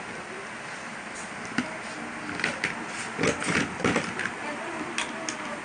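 A few short clicks and light knocks, the loudest about three and a half seconds in, from wires, spade connectors and pliers being handled while a switch is wired up.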